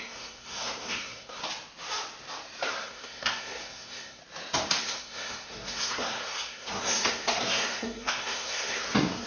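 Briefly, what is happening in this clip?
Two grapplers rolling on mats: continuous shuffling, rubbing and thudding of bodies on the mat, mixed with heavy breathing and short grunts.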